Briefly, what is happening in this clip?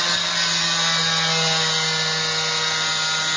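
Handheld angle grinder with a cutting disc slicing through thin steel sheet.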